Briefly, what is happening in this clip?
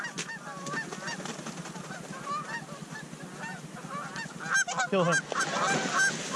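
Canada geese honking overhead, building to a dense chorus of calls.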